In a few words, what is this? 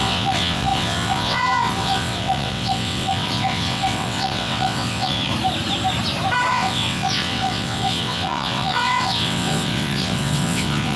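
chicken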